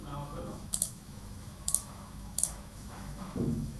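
Three sharp computer mouse clicks about a second apart, over a low steady hum.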